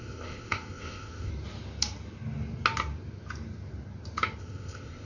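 A steel spoon stirring thin batter in a glass bowl, knocking against the glass in about half a dozen light, scattered clicks.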